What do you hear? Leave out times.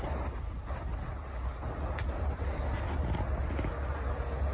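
Insects chirping in the background.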